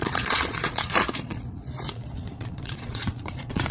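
Plastic trading-card pack wrapper being torn open and crinkled. It crackles densely for about the first second and a half, then goes quieter with a few light clicks as the cards are handled.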